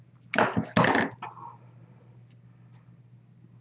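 Scissors snipping through a thin chipboard embellishment: two sharp cuts close together about a second in.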